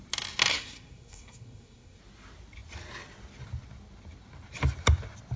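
Plastic parts of a Beurer humidifier being handled as it is taken apart: a scraping rattle about half a second in, a fainter rustle midway, and two sharp knocks near the end.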